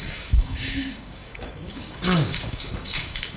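Audience noise in a lecture hall: a couple of knocks near the start, rustling, a short sound falling in pitch about halfway through, and scattered small clicks as people shift in their seats.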